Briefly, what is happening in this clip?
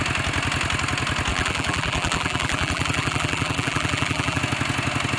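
Kubota walk-behind tractor's single-cylinder diesel engine running steadily with a fast, even chugging.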